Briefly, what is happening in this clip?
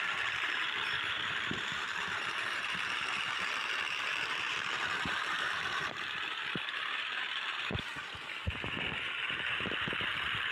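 Small battery-powered DC geared motor running a toy vehicle.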